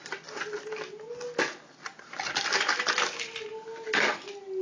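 Plastic and cardboard packaging of a Hot Wheels car being worked open by hand: irregular crackling and clicking, busiest about halfway through, with one sharp snap near the end. A faint wavering whine runs underneath.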